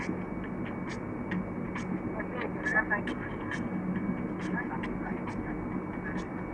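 Steady low hum of a moving vehicle heard from inside the cabin, with faint voices in the background and light ticks about twice a second.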